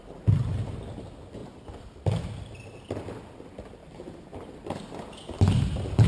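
Futsal ball being struck and bouncing on the court: four sharp thumps, two close together near the end, each echoing through a large sports hall, over the patter of players' running footsteps.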